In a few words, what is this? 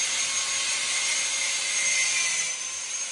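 bench grinder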